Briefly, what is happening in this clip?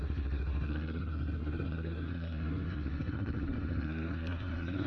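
Triumph Street Scrambler's 900 cc parallel-twin running through an aftermarket exhaust, revving up and down as the bike accelerates and shifts gears, with the pitch climbing and dropping several times.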